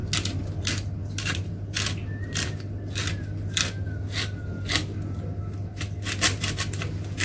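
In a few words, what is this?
kitchen clicks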